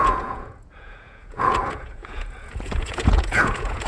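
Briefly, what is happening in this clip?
Mountain bike ridden down rough, rocky singletrack: tyres and frame knocking and rattling over rocks and roots in irregular jolts.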